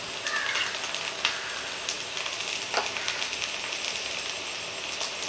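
Bamboo-shoot and rice-batter fritters frying in mustard oil on a nonstick tawa: a steady sizzle with scattered crackles and a few sharper pops.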